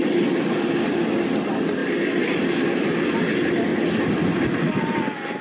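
Kubota DC-105X rice combine harvester running steadily as it cuts and threshes, a constant mechanical drone with a steady hum from its diesel engine.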